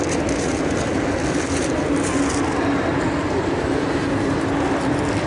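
Steady background hubbub of a busy shopping mall atrium: the murmur of many shoppers and the hall's general noise, with no single sound standing out.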